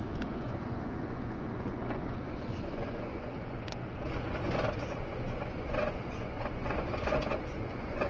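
Steady engine and road noise inside the cab of a 2011 Freightliner box truck under way on the highway. A run of short knocks and rattles comes through in the second half.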